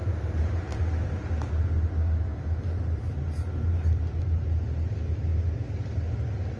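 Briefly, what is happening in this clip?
Wind buffeting the phone's microphone: a steady, uneven low rumble.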